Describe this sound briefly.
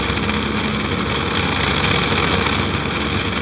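Light aircraft's piston engine and propeller running steadily at cruise power in level flight, a constant drone with a broad rush of airflow and only small shifts in pitch.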